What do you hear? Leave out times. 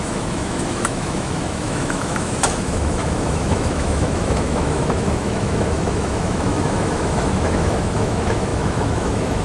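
Escalator running with a steady mechanical hum and noise, broken by a few sharp clicks.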